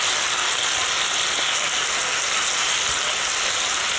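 Chicken, beans and vegetables sizzling in oil on a hot saj, a steady hiss.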